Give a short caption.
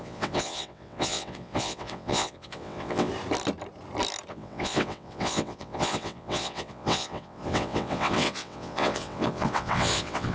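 Half-inch ratchet tightening small nuts onto bolts through a plastic panel: runs of quick pawl clicks on each back-swing, with short pauses between strokes.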